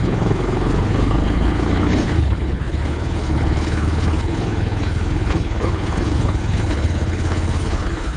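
Motorcycle engine running steadily as the bike is ridden, heard from the rider's position.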